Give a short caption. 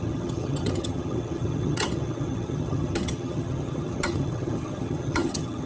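Candy Smart front-loading washing machine mid-wash.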